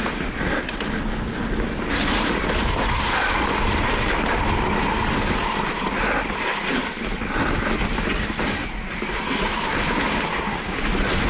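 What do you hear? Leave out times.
Mountain bike rolling down a dirt trail: tyre noise and the bike rattling over roots and bumps, rising in two louder swells.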